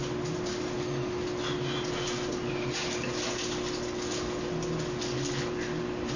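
A steady low hum runs under scattered soft clicks and ticks.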